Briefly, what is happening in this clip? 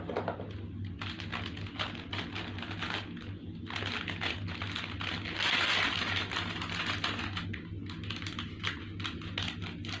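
Plastic snack-packet wrapper crinkling as it is handled and opened, in quick irregular rustles.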